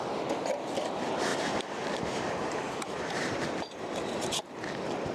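ShoreThing electric longline winch running with a steady mechanical rattle and small clicks, winding in fishing line. The sound dips briefly about four seconds in.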